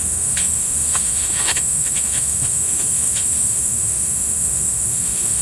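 A steady, high-pitched chorus of insects, with a low rumble underneath and a few faint taps and clicks.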